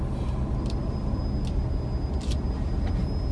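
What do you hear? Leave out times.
Low steady rumble of idling road vehicles in traffic.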